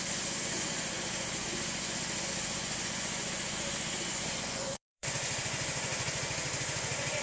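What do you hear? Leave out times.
High-pressure power sprayer running steadily: the hiss of the water jet on a slatted floor over the pump's fast, even pulse.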